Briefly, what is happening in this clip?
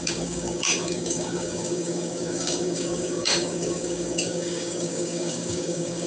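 A few sharp clinks of a utensil or dish against a plate while food is being plated.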